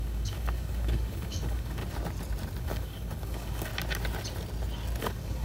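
A white mouse scurrying over coconut-husk bedding in a plastic tub: light, scattered scratches and taps, thickest from about three and a half to five seconds in, over a low steady hum.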